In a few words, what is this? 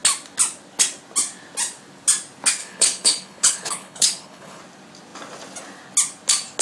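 squeaky shoes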